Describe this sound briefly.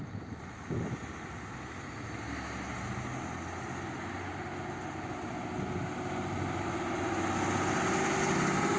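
WM-15A track-maintenance railcar's diesel engine running as it rolls past hauling a ballast hopper wagon.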